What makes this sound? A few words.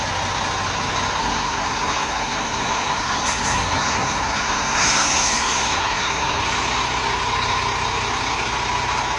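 truck engine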